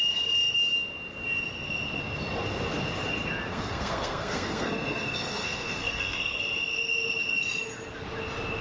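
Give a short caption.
Freight train's steel wheels squealing against the rails as the cars roll past, over the steady rumble of the train. Several high squeals come and go, overlapping.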